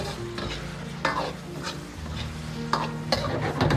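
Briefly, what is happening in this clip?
Steel wok spatula stirring and scraping against an iron wok several times.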